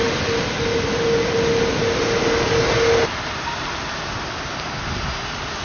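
Boeing 787-9 airliner's Rolls-Royce Trent 1000 engines running with a steady whine over a loud rushing noise as the jet rolls out on a wet runway after landing. A little after halfway the whine cuts off abruptly and the sound drops to a quieter steady rush.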